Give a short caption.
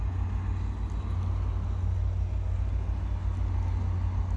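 A train passing at a distance.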